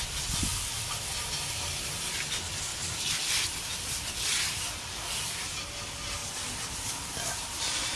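Garden hose spray jet hissing as it hits an alloy wheel and tyre, rinsing wheel cleaner and loosened grime off. The spray swells louder for a moment or two about halfway through as the jet is swept across the wheel.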